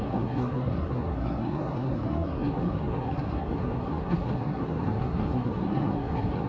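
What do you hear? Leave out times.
A KiHa 187 series diesel railcar running at speed, heard from inside the cabin: a steady diesel engine drone over the rumble of wheels on rail, with a few light knocks.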